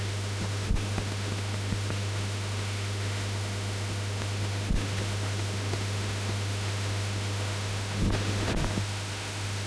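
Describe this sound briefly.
Steady electrical hum with a constant hiss and a few sharp clicks and pops at irregular intervals. This is the background noise of a silent newsreel's transfer; nothing from the filmed scene is heard.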